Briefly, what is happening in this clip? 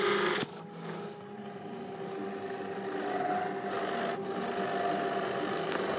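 Lathe chisel scraping the inside of a spinning segmented wooden bowl, a rasping over the steady hum of the lathe's motor.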